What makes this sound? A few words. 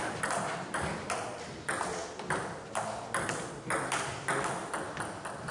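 table tennis ball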